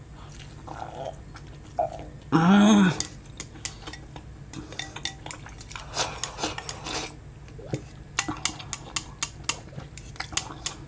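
Chopsticks clicking and tapping against a ceramic rice bowl and plates while eating, the clicks coming thick and fast in the last few seconds. A short hummed "mm" about two and a half seconds in.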